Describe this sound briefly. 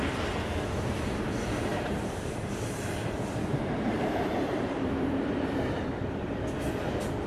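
Double-stack container freight train rolling past, its wheels rumbling and clattering over the rail joints.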